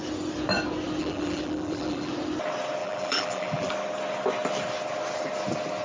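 A metal spoon clinking against a glass mixing bowl as a milky yeast mixture is stirred into flour: three short clinks, the loudest about three seconds in, over a steady low hum.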